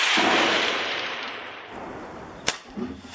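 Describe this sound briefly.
Loud weapons fire echoing in a ruined street.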